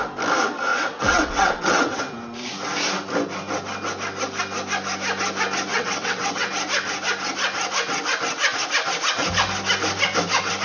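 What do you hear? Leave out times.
Japanese pull saw cutting through a wooden axe handle clamped in a vise, trimming off its top end. A few slow, long strokes come first.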